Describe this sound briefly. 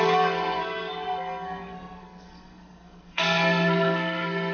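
Church bells of a five-bell Ambrosian ring tuned E, F♯, G♯, A and B, struck one at a time in a slow tune, a concerto.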